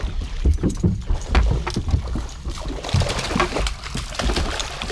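Paws thumping and scrabbling on a bass boat's deck as a dog rushes toward the edge, with clicky rattling throughout. A hooked bass splashes at the surface about three seconds in.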